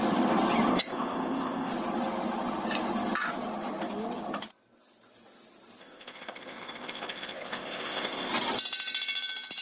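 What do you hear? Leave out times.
Metalworking shop noise cut together from short clips.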